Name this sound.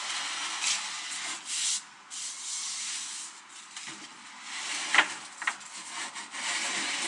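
hand sanding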